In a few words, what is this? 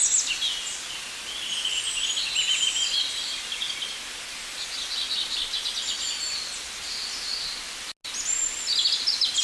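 birds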